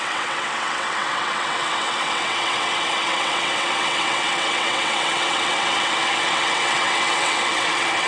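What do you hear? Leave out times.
Electric heat gun blowing steadily, its fan running with a constant hum, a thin whine and a rush of air, heating faded black plastic wheel-arch trim to darken it again.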